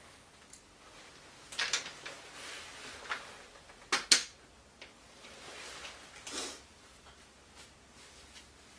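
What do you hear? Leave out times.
Scattered metal clicks and clacks of an M16-style rifle being taken apart by hand, with quieter handling noise between.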